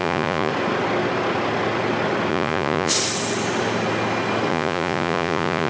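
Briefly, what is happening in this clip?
Liebherr T 284 mining truck's diesel engine running steadily with a low hum.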